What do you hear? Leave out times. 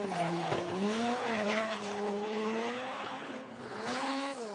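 Alfa Romeo 2.0-litre D2 four-cylinder with individual throttle bodies, in a Fiat 131 rally car, revving hard again and again, its pitch climbing and dropping with each shift and lift. Tyres squeal as the car powerslides.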